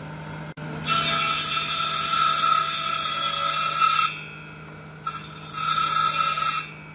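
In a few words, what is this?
power tool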